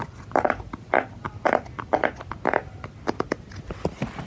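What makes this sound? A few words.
pop-it toy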